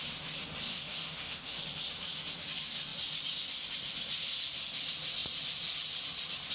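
Roasted chickpeas shaken in a perforated steel colander, with hot sand and coarse salt sifting through the holes onto a steel plate beneath: a steady rustling hiss.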